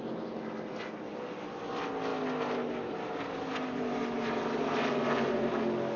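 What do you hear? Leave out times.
A NASCAR stock car's V8 engine heard from inside the cockpit.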